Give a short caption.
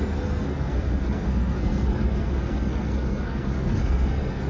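Car engine and road noise heard from inside the cabin while driving.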